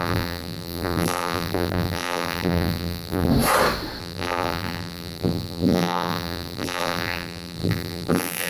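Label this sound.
breathing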